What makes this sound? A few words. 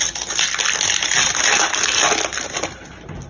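card wrapper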